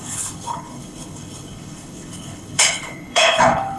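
Metal kitchenware clinking: a light knock a little under three seconds in, then a sharper clank that rings briefly.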